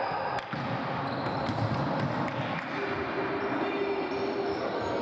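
Indoor futsal play: athletic shoes squeaking on the wooden court and a few sharp ball kicks, over steady background noise in the sports hall.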